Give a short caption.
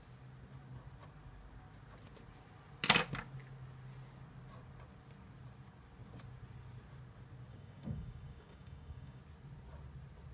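Marker pens drawing on paper, faint scratching strokes over a low steady hum, with sharp clicks as the pens are handled.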